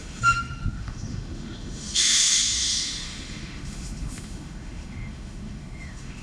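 Class 08 diesel shunter letting off a sudden hiss of air about two seconds in, fading away over about a second. Two short knocks come just before it, and birds chirp faintly.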